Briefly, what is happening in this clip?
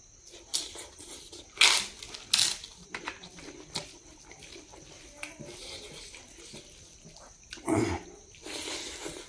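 Eating by hand: fingers mixing rice on a plate, and chewing, heard as irregular crunches and clicks, with louder ones several times.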